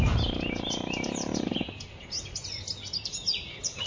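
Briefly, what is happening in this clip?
Many small birds chirping and singing in a busy, overlapping chorus. A few dull low rumbles or thuds come through.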